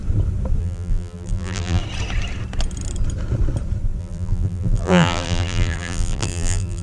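Spinning reel being cranked against a heavy, hard-pulling stingray, with scattered sharp clicks from the reel and rod handling over a steady low rumble.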